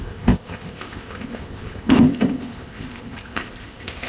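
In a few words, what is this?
feed bucket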